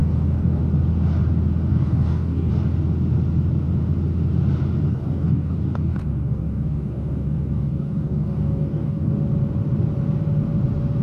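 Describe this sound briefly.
Car driving along at road speed, heard from inside the cabin: a steady low rumble of engine and road noise.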